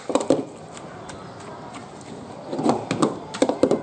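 Metal ladle clanking and scraping against a wok while stir-frying beef and noodles, in two quick runs of strikes, one at the start and one about three seconds in, over a steady hiss.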